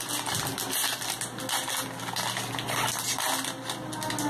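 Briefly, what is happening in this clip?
Trading cards being handled and flipped through by hand: a run of irregular quick clicks and rustles of card stock sliding and snapping against card stock.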